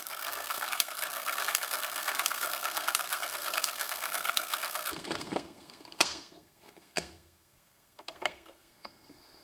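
Addi Express knitting machine being hand-cranked: its plastic needles clatter in a fast, dense run of clicks as rows are knitted, stopping about five seconds in. A few single knocks follow.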